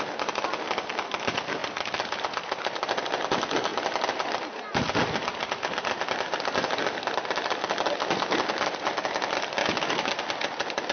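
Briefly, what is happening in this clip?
A Sanseverese-style ground fireworks battery firing: a dense, rapid, continuous crackle of reports like machine-gun fire.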